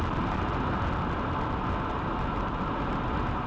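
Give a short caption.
Steady road and engine noise inside a car's cabin while driving.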